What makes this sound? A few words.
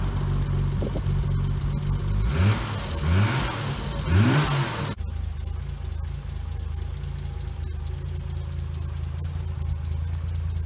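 car engine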